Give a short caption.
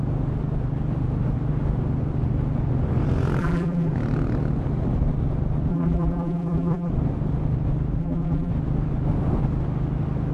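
Royal Enfield Bullet 500 single-cylinder engine running steadily, with road noise, while the bike is ridden at an even pace.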